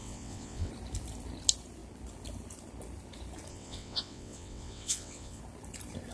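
Close-up eating sounds: chewing, with scattered light clicks of a spoon against a plate, the sharpest about one and a half, four and five seconds in.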